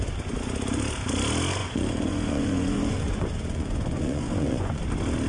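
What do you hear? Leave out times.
KTM 300 XC two-stroke dirt bike engine revving up and down as it is ridden over rough ground, with frequent knocks and rattles.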